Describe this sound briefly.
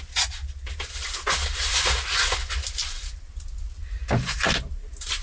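Plastic bag crinkling in long stretches, with clacks of a plastic food container and its lid being handled, over a steady low hum.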